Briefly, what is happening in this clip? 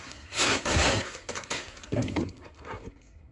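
Unboxing sounds: cardboard boxes and plastic dumbbell parts knocking and thudding on a wooden floor.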